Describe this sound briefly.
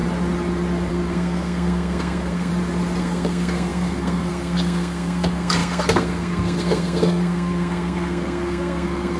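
Steady roar and hum of a street wok stove's burner running, with a few sharp metal clanks.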